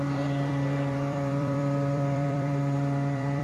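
Ship's steering gear hydraulic pump running with a steady, loud hum, working while the rudder is moved by the manual control at the valve block. The low hum strengthens right at the start.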